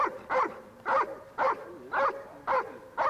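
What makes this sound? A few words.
dog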